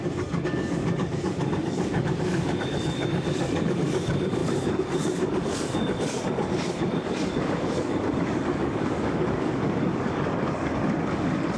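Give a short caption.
Huckleberry Railroad steam train No. 152 and its wooden passenger coaches rolling past close by. The wheels click over the rail joints.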